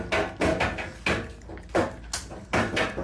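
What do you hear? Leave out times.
Puppies eating soft, soaked food from a bowl.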